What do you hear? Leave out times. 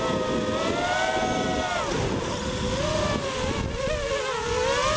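FPV quadcopter's motors and propellers whining, the pitch rising and falling over and over as the throttle changes, with wind rushing over the onboard camera's microphone.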